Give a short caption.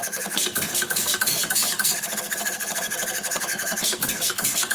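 Quarter-scale model of a 1905 air-cooled Domestic side-shaft hit-and-miss engine running, with a rapid mechanical clatter of its valve gear and moving parts.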